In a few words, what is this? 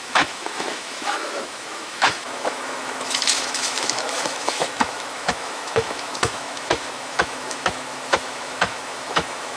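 tool strikes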